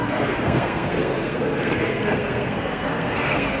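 Indoor public-space hubbub: a steady background of voices and children's chatter, with no single event standing out. A man's voice starts to speak right at the end.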